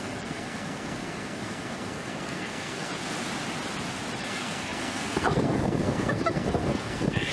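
Ocean surf washing up the beach, with wind buffeting the microphone. The rush of water grows louder about five seconds in.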